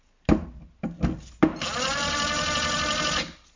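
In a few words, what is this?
power driver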